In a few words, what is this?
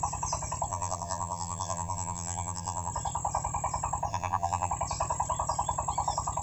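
insect chorus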